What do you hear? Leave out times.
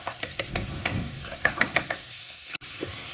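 A spoon clicking and scraping against a kadai and a steel bowl as ghee is scooped into boiled chana dal and stirred through it, over a low sizzle.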